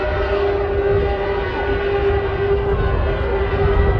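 Stadium crowd noise during a Gaelic football match, with a steady, unchanging tone running through it the whole time.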